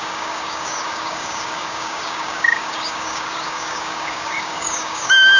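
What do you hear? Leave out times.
Singing honeyeater calling.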